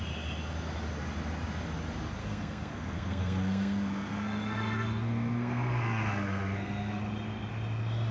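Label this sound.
sports car engine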